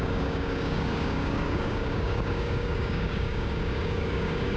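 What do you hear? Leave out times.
Motor vehicle engine running steadily while on the move, its pitch drifting slightly up and down.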